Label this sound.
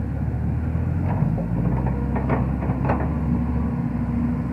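excavator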